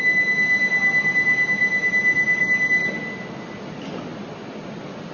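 Door-closing warning buzzer for an E5 series Shinkansen: one high, rapidly pulsing tone that stops about three seconds in as the doors shut. A steady low hum carries on beneath it.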